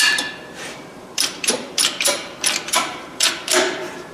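A run of sharp clicks and knocks, about three a second, as wooden blocks and pipe-wrench parts are shifted by hand on the steel bed of a shop press.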